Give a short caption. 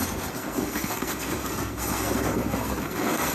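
Hands rummaging in a nylon tactical backpack's front pocket: fabric rustling and shuffling.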